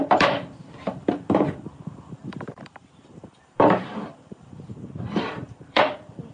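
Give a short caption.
Wooden frame parts knocked and set down on a wooden worktable, with some sliding and scraping: a series of irregular knocks and thuds.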